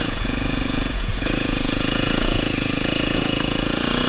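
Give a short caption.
Dirt bike engine running under way off-road, rising and falling with the throttle.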